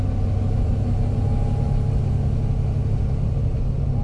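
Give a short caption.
Volvo B9 bus driving, heard from inside the passenger saloon: a deep engine rumble with a whine over it that slowly rises in pitch as the bus picks up speed.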